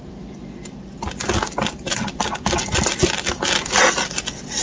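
A string of light, irregular clicks, taps and scratches starting about a second in: long fingernails and fingers handling a small plastic jar of dip powder and a nail-polish brush bottle.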